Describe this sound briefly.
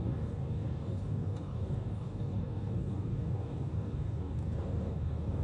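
Cabin noise of an Airbus A320 climbing after takeoff, heard beside the wing.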